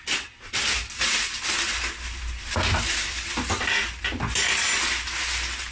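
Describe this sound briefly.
Pots and pans clattering in a kitchen cupboard as a frying pan is pulled out: a run of knocks and scrapes.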